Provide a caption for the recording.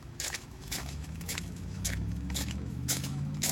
Sound effects > Human sounds and actions
FEETHmn-Samsung Galaxy Smartphone, CU Footsteps, Rocky Surface Nicholas Judy TDC
Footsteps on a rocky surface. One sound in the background was a car engine.
footsteps, rocky